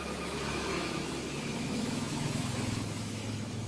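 Low, steady hum of a running engine, a little louder about halfway through.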